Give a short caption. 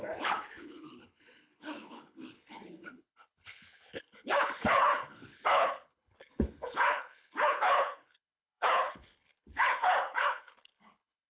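Dog barking in repeated bursts of short barks during rough play, with brief pauses between bursts.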